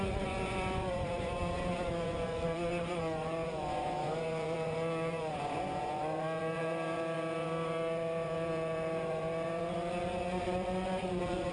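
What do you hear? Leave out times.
Yamaha 100cc two-stroke racing kart engine at full throttle, heard on board the kart.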